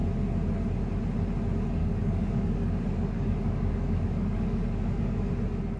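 Harvest machine running steadily, heard from inside its cab, while the unloading auger pours shelled corn into a grain trailer.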